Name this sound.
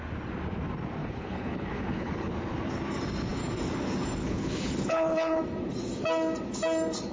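diesel locomotive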